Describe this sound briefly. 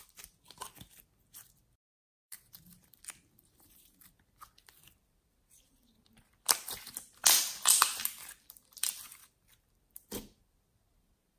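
Gold glossy glitter slime being squeezed and emptied out of small plastic cups and toy containers, with sticky squishing, crackling and the clicks of the plastic.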